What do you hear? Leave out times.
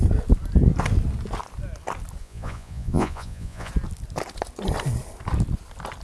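Footsteps on a rocky mountain trail with irregular gusts of wind rumbling on the microphone.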